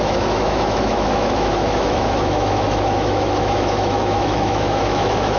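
Tractor-driven grain thresher running steadily: the tractor engine and the thresher's drum and belts make a constant hum that holds one pitch.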